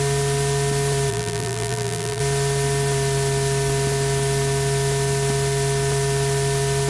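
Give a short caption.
Steady electrical hum with a faint hiss from an old film soundtrack: several steady tones at once, the lowest the strongest.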